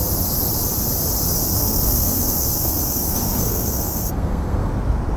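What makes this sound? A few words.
cicada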